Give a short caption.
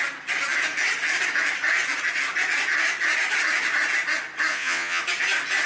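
A large flock of mallard ducks quacking continuously, many birds calling over one another as they crowd around to be fed.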